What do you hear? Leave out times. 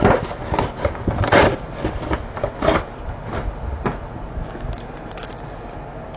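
Trading-card packs and their cardboard box being handled.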